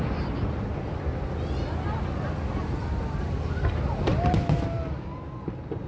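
Aerial fireworks going off in a continuous rumble of booms, with a few sharper bangs about three and a half seconds in.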